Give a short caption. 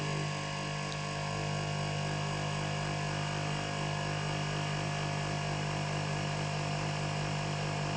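Small milling machine's spindle running steadily with a low hum while a centre drill spot-drills the boss of a small casting.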